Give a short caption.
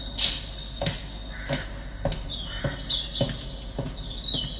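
A car stereo test track played through the truck's upgraded speakers.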